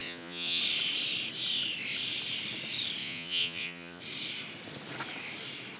La Couarde-sur-Mer, France - Common Starlings
A big Common Starling colony, singing in the marshland. A lot and a lot of wind in the grass. And also, a very consequent mass of tourists cycling.